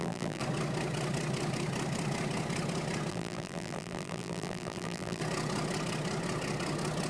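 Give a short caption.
Diesel-electric engine of a YDM4 locomotive running steadily under way, with the mechanical rattle of the moving train.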